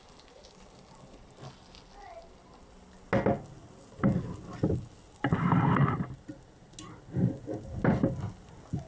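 Carrot-and-egg omelette sizzling faintly in a frying pan, then a plastic slotted spatula scraping and tapping against the pan from about three seconds in as it loosens the browned egg.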